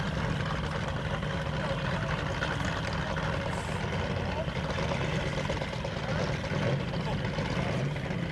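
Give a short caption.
Hobby stock race cars' engines idling and running slowly under a caution, a steady low engine drone with small shifts in pitch as cars move.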